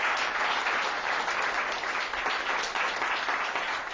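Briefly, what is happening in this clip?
Audience applauding.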